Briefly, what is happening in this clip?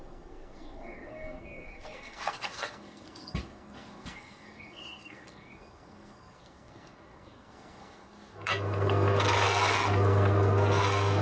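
Woodworking tool sounds.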